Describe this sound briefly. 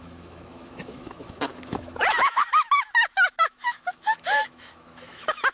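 A horse passing gas as it moves off.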